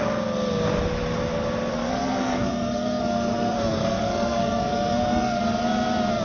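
FPV quadcopter's brushless motors and tri-blade propellers (Emax 2205 2300kv) whining steadily, the pitch drifting up and down with throttle as it flies, over a rush of air noise.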